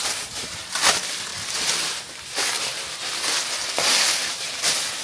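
Footsteps crunching over dry forest-floor litter at a steady walking pace, about one step every half to three-quarters of a second.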